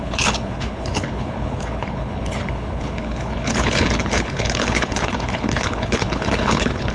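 A Doritos tortilla chip being eaten: one sharp crunch of the bite about half a second in, then a run of crackly crunching as it is chewed near the end.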